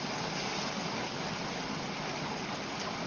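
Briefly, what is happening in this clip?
Steady rushing of a mountain stream, an even, unbroken wash of water noise.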